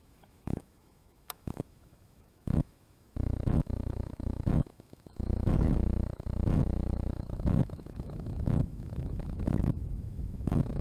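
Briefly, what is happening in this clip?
Baitcasting reel being cranked in.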